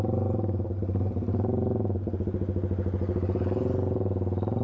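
Yamaha sport motorcycle's engine and exhaust running steadily while the bike is ridden along, the pitch drifting slightly up and down.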